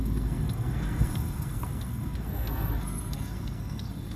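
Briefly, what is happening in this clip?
Car cabin noise while driving: a steady low rumble of engine and tyres.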